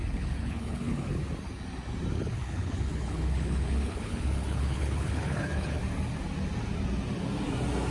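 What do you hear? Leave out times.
DSB IC3 (class MF) diesel multiple unit running past: a steady, heavy rumble of its diesel engines and wheels on the rails.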